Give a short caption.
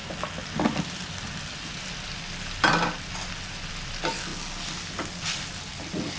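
Wooden spatula stirring a thick beef curry in a non-stick frying pan, with irregular scrapes and knocks against the pan over the simmering sauce.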